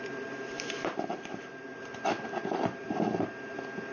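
Cordless drill's plastic gear case and motor clicking and knocking as they are handled and set down on a wooden table: one sharp click about a second in, then a scatter of small rattling clicks, over a steady faint hum.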